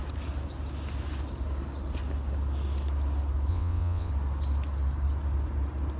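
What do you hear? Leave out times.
Small woodland birds singing: many short, high chirps and trills repeating throughout, over a steady low hum.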